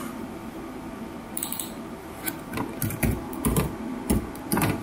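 Computer keyboard typing, faint and irregular: a quick run of keystrokes about one and a half seconds in, then scattered single taps.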